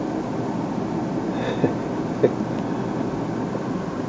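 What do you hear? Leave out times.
Steady road and engine noise heard inside a car's cabin while driving.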